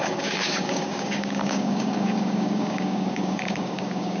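Airport apron bus heard from inside the cabin as it drives across the tarmac: a steady drone from the drivetrain, with scattered sharp clicks and rattles from the bus interior, thickest about half a second in and again near the end.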